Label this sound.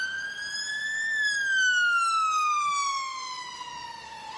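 siren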